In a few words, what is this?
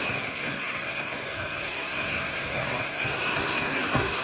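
hand mixer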